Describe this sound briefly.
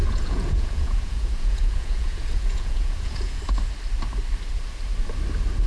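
Kayak paddle strokes dipping and splashing in calm lake water, over a steady low rumble, with a few short light knocks.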